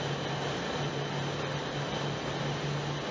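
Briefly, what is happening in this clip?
Three-layer blown film extrusion line running: an even rushing machine noise with a steady low hum and a few thin, steady high whines over it.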